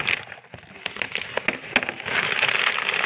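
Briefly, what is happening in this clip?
Wrapping paper and plastic packaging crinkling and tearing as a gift is unwrapped by hand, with many sharp crackles.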